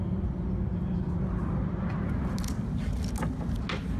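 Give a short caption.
Wood router with a dust-extraction vacuum running at full speed.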